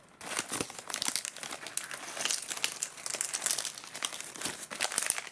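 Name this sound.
foil bag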